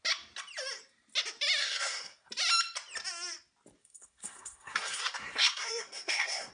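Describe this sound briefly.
A Labradoodle at play with a stuffed squeaky snake toy: high-pitched, wavering squealing in about six bursts with short pauses between.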